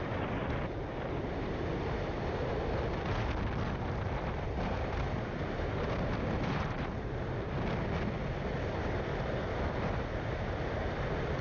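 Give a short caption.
Steady rush of wind over the microphone with the tyre and road noise of a car driving along a road.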